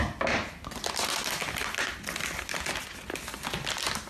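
Anti-static plastic bag crinkling and rustling in the hands as it is opened and the circuit board inside is taken out, with irregular crackles throughout.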